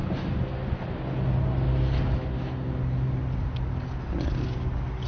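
Steady low motor hum, engine-like, with a few faint clicks and scrapes of a knife filleting a fish on a plastic cutting board near the end.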